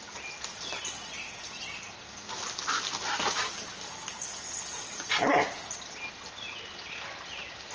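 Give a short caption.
A Samoyed at play, scuffling and rustling in wood-chip mulch.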